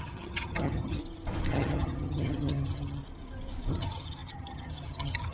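Inside a moving city bus: the engine and drivetrain run under a low rumble, with scattered clicks and rattles from the cabin. The engine tone falls in pitch and the noise eases off as the bus slows.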